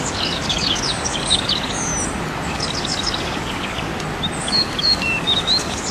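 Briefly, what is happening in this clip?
Birds chirping and twittering: many short, high chirps and trills over a steady background hiss.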